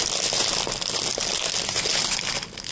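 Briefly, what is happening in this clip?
Thin clear plastic packaging crinkling and rustling as it is handled and pulled off a rolled diamond painting kit.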